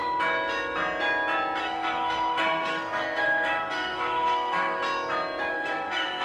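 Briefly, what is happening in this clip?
Church bells ringing in the tower, one bell struck after another in a steady, unbroken run of strokes.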